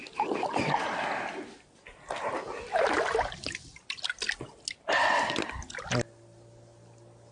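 Water splashing and sloshing in the shallows close to the microphone, in four short bursts over about six seconds. It then cuts off suddenly to a faint steady hum.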